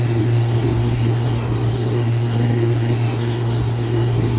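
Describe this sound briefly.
Steady outdoor background: a constant low hum under a continuous high-pitched insect drone, with no change through the stretch.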